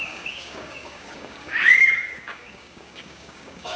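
A young child's high-pitched squeal about two seconds in, preceded by shorter high-pitched calls at the start, over low room noise.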